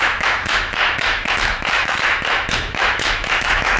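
A group clapping hands together in a steady rhythm, about two strong claps a second with lighter ones between, stopping suddenly at the end.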